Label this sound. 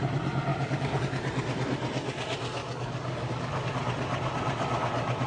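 diesel locomotive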